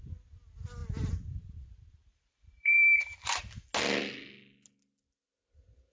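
Shot timer giving a single short high start beep, then just over a second later the handgun is drawn and fired, sharp gunshot reports with a ringing decay.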